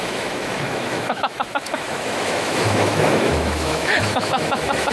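Sea waves washing against a rocky shore, with wind on the microphone. This is broken twice by quick runs of short, sharp sounds: once about a second in, and again near the end.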